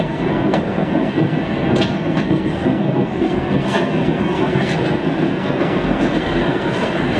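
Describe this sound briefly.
A train running on rails, as heard from inside a passenger carriage: a steady rumble with a few scattered clicks from the wheels.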